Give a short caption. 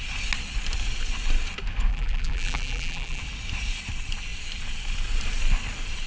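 Ibis Ripley mountain bike ridden fast down a dirt trail: a steady low rumble from the ride, with rattling and clicking from the bike.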